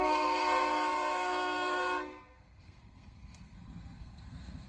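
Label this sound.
train horn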